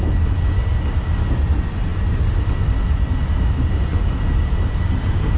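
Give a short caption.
Running sound of a JNR 113 series electric commuter train, heard from behind the driver's cab: a steady loud rumble of wheels on rail.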